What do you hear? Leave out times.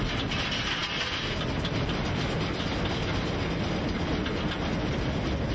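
Steam locomotive running along the line, a steady loud rumble of wheels on the rails heard close up from the engine.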